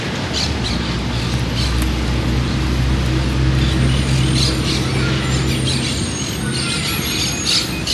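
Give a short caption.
Birds chirping and squawking.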